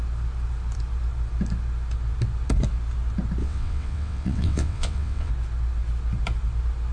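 Irregular light clicks of typing on a computer keyboard, about a dozen, with one sharper click about three seconds in and a quick cluster a little before five seconds, over a low steady hum.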